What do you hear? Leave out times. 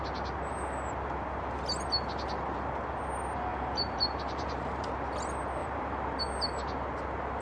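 Small songbirds calling.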